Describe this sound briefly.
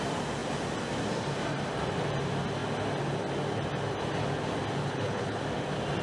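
Three-layer blown film machine running: a steady, loud mechanical noise with a low hum underneath.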